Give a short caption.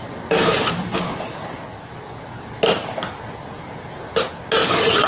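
Metal spoon stirring thick cooked rice in a metal pot, clinking and scraping against the pot: about five separate knocks and scrapes.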